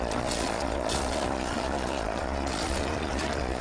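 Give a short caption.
A steady low background rumble with faint scattered clicks.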